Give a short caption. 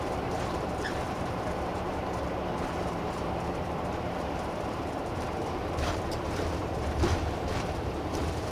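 Inside a moving route bus: the engine and road noise give a steady rumble.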